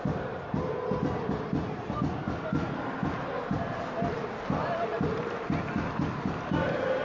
Randers NV, Randers, Danmark - Supporters chanting
At the end, the home team manage to score, and a loud roar comes from the home teams supporters. Enjoy
Randers NV, Denmark, 26 April 2015